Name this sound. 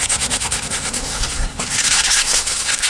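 drill parts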